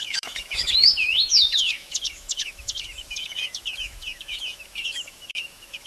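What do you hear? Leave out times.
Fieldfare nestlings begging for food.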